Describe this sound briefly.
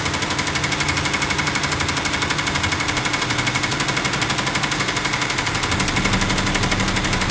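Multi-head SWF embroidery machine stitching.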